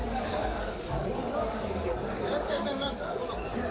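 Background chatter of many overlapping voices, over a steady low hum.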